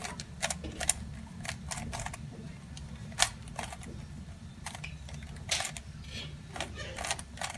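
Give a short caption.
A Rubik's cube being turned quickly by hand while it is solved: the plastic layers give off a fast, irregular run of sharp clicks and clacks.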